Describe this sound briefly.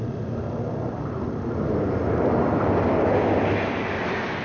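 German ICE high-speed electric train passing at speed.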